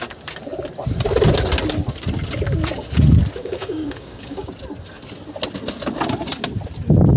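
Domestic pigeons cooing in a loft, with bursts of sharp wing-flap clicks. Dull low thumps come about three seconds in and, loudest, near the end.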